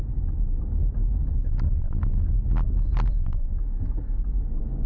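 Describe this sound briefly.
Steady low rumble of a car driving: engine and road noise, with scattered sharp clicks and rattles.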